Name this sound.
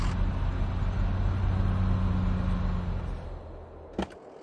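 vehicle engine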